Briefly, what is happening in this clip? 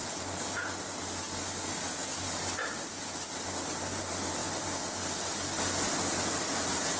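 Compressed-air spray gun hissing steadily as it sprays a finish onto polyurethane armour pieces.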